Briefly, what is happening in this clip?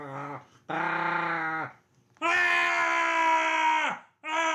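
The alien baby's voice: four long, wavering, voice-like groans and wails with no words.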